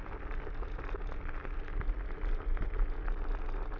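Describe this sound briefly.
Electric scooter on street tyres riding over bumpy, damp grass, with constant clatter and rattling as the unsprung rear end is shaken. Wind rumble on the microphone and a steady electric motor hum run underneath.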